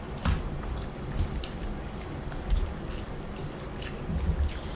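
Close-miked eating: chewing and wet mouth sounds, with a few sharp clicks and taps of a fork against foil takeout trays.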